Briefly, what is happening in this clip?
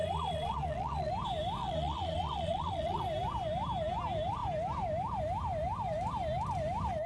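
Emergency-vehicle siren wailing fast and without pause.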